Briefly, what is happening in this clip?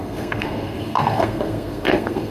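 A few scattered clicks and knocks.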